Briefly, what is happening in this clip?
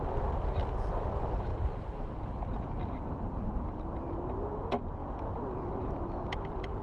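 Steady, loud wind rushing over the microphone, with faint, muffled voices under it that cannot be made out.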